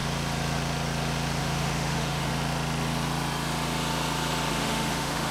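A Ditch Witch walk-behind trencher's gasoline engine running steadily while the machine digs a trench. A faint higher whine joins about halfway through.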